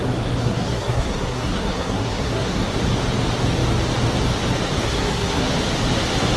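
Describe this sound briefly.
Indoor fountain's water jet splashing into its basin.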